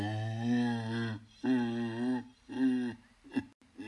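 A man's drawn-out vocal groans, held on a steady low pitch: one long one of over a second, then two shorter ones and a brief one near the end.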